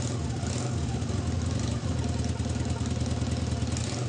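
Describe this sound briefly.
Honda CB250N's four-stroke parallel-twin engine running on a bit of choke just after starting, its ignition now firing from the freshly rewound stator source coils.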